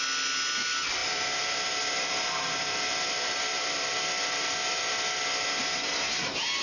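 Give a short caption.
Nomura NN-20JR Swiss-type CNC automatic lathe machining a part, with cutting noise and scattered clicks.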